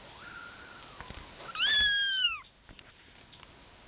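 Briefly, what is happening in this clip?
Very young kitten meowing: several short, high-pitched mews, each falling in pitch.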